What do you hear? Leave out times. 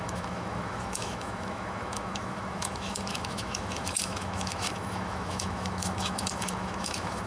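Irregular small metallic clicks and ticks of a hex key and folding multi-tool being fitted to and turned in bicycle handlebar bolts.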